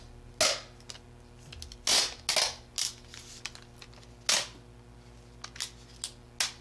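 Clear packing tape being pulled off its roll and peeled from foam board in a dozen or so short, sharp rips, spaced irregularly.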